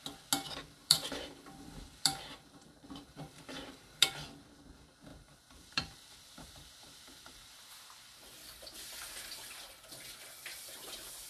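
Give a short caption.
Wooden spoon stirring beans and peas in a nonstick pan, knocking against the pan many times, over the bubbling of the simmering soy-sauce braising liquid.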